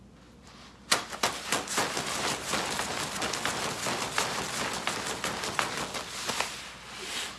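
A 2-inch, 40-foot battle rope worked in rapid waves, its sleeved coils slapping and swishing on a concrete floor in a fast run of hits. The hits start about a second in, last some five seconds, then die away, and one single thump follows near the end.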